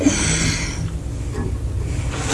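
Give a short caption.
Irregular scraping, rustling and metal clinks of hands and a wrench working at the power-steering hose fittings under a bus chassis. A steady low rumble runs underneath.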